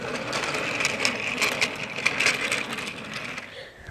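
Battery-powered Thomas toy engine's small electric motor whirring as it runs on plastic track, with light rattling clicks; it fades out a little before the end.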